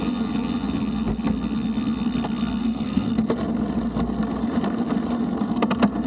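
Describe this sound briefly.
Bicycle riding on a paved trail: a steady rush of tyre and wind noise at the bike-mounted action camera.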